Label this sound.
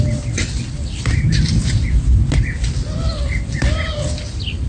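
plant stems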